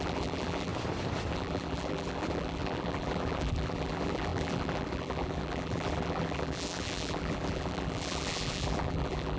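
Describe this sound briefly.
Steady rain falling on a tent's nylon fly, many small drop impacts over a constant hiss.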